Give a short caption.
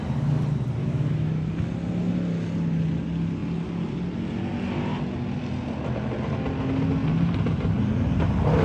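Speedway stock cars racing on a dirt track, their engines running hard and steady.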